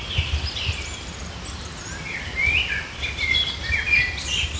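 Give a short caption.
A small forest stream running over mossy rocks, a steady rushing hiss.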